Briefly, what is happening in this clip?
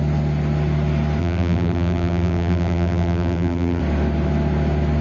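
Engine of a zoo mini train's tractor unit running steadily with a low hum while the train rolls along.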